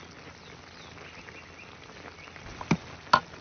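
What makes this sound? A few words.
cooking pot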